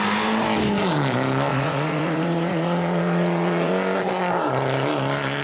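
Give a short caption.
Rally cars driven flat out on a gravel stage: the engines rev hard, their pitch dropping at each gear change or lift and climbing again, over gravel noise from the tyres.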